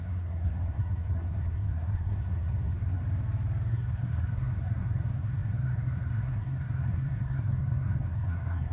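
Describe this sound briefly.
Off-road side-by-side UTV engine running steadily at low speed while driving, a low even drone with a faint whine drifting slowly in pitch above it.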